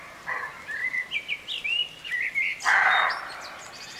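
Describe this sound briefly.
Roe deer barking.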